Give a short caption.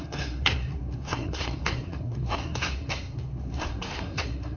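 Hands shuffling a deck of cards, a steady rapid patter of cards flicking against each other, with a few louder snaps.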